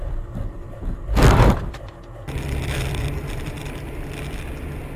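Car cabin engine and road noise heard through a dashcam, with one loud, half-second crash about one and a half seconds in, typical of a vehicle collision. About a second later it gives way to a different car's steady road noise.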